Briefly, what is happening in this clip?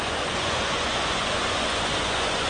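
Whitewater cascade rushing over granite slabs: a steady water roar that grows gradually louder.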